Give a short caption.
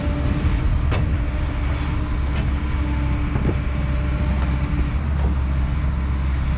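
Kobelco SK210 excavator's diesel engine running steadily under working load, with a few metallic clanks.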